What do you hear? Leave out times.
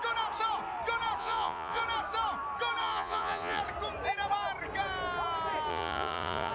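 Football TV commentator's goal call: excited fast shouting with falling cries.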